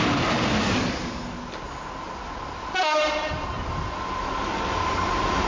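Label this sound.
freight train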